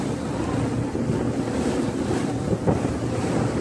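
A tour boat's engine running with a steady low hum, under water washing against the hull and wind buffeting the microphone, with a few brief louder swells of water or wind near the end.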